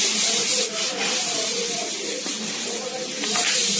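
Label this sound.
pouring granules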